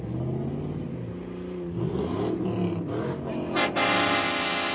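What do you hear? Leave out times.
Car engines running and revving, their pitch rising and falling.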